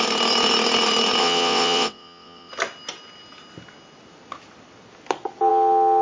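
A telephone's mechanical ringer bell rings once for about two seconds on a ring cycle sent from a line analyzer. A few clicks and clunks follow as the handset is lifted off the hook, and a little over halfway through a steady telephone dial tone comes on and holds.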